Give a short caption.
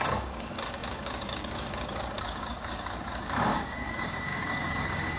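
A heavy diesel truck engine starts and runs steadily.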